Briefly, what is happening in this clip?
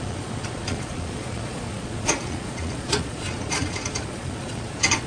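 Irregular light metallic clicks and taps as a screwdriver, small screws and steel mounting brackets are handled against a heatpipe CPU tower cooler. About twenty sharp clicks come at uneven intervals, some in quick pairs.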